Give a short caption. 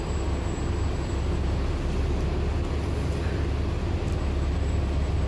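City bus running along the road, heard from inside the cabin: a steady low engine and road rumble with a faint even hum over it.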